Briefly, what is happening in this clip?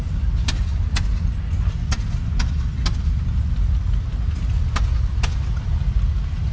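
An engine running steadily with a deep rumble.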